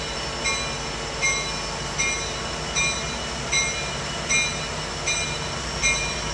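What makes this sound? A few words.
locomotive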